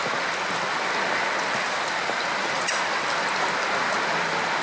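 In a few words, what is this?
ambient noise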